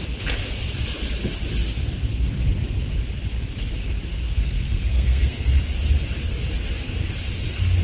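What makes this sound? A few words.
wind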